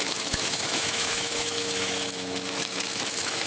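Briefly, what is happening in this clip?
Shark handheld vacuum running with a steady motor whine while sucking debris out of a shag rug: a dense, continuous crackling and rattling as the particles are pulled through the nozzle.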